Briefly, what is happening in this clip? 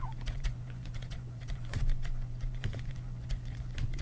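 Stylus tapping and scratching on a tablet screen while handwriting: an irregular run of light clicks, over a low steady hum.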